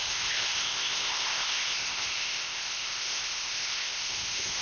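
Hot oil sizzling steadily in a pan as chopped tomatoes, green seasoning and tomato paste fry, their water cooking off.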